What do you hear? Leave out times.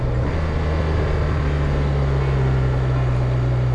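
BMW R 1200 RS boxer-twin motorcycle engine running under way, with wind and road noise.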